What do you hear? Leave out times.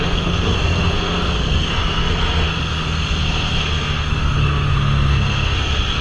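Motorcycle cruising at steady highway speed: its engine note holds steady under a constant rush of wind over the camera microphone.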